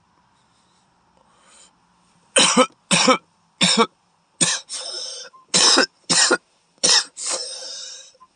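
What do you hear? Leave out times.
A man's coughing fit.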